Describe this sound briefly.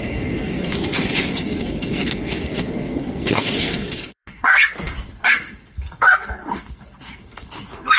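A dog digging in snow, paws scraping with scattered clicks.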